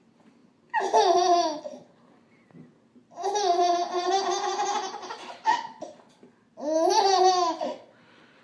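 A baby laughing in three high-pitched bursts, the middle one the longest.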